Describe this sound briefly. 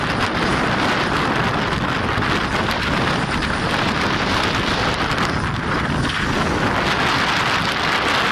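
Strong wind rumbling on the microphone aboard a boat in rough sea, with the rush of breaking water along the hull.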